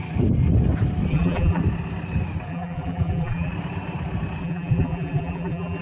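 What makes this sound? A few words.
backhoe loader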